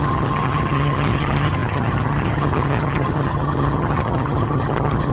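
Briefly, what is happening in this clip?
A motor vehicle on the move.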